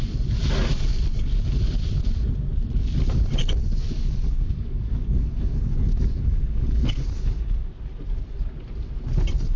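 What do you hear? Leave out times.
Car driving, heard from inside the cabin: a steady low road-and-engine rumble, with scattered short knocks and rustles over it.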